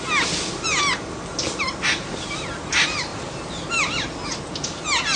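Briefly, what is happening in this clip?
Birds calling.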